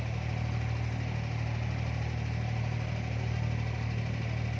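Wooden abra water taxi's diesel engine running steadily under way: a constant low drone heard from aboard the boat.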